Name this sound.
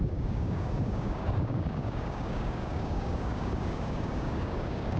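wind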